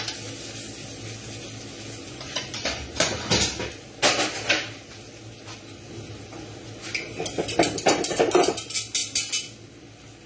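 Metal kitchen tongs clicking and cookware clattering while bacon rashers are laid on a plate. There are scattered sharp knocks, a quick flurry of them about seven and a half seconds in and one more near the end, over a low steady hum.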